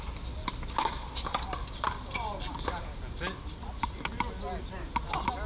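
Sharp, irregular smacks of a paddleball being hit by paddles and bouncing off the court and wall, the loudest about half a second in.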